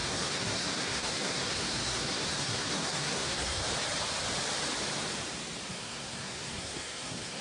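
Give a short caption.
Steady rushing of falling water from a rainforest waterfall.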